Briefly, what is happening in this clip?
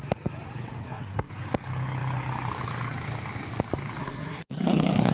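Motorcycle engines running on a street: a steady low drone with scattered sharp clicks.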